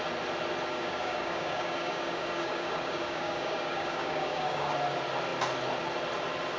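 Steady hum and rumble of an Adelaide Metro 3100 series diesel railcar, heard from inside the cab as it runs along a station platform. There is a single sharp click a little under five and a half seconds in.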